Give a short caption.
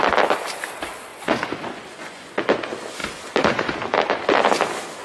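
Fireworks display.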